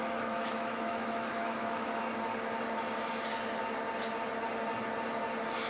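Steady mechanical hum of water-mill machinery, with a blowlamp hissing as it preheats the hot bulb of a Petter semi-diesel engine before starting. A few faint ticks sound over it.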